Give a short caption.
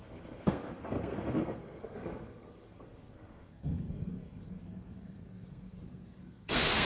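Low rumbling that swells and fades several times.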